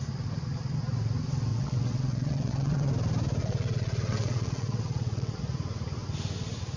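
A motor engine running steadily, a low pulsing rumble that swells a little a couple of seconds in.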